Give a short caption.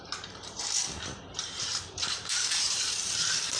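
Small plastic toy cars pushed across a tile floor, a continuous rattling, scraping whir with sharp clicks.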